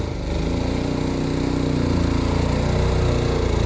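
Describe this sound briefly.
All-terrain vehicle engine running under load as it drives over a rough, muddy track.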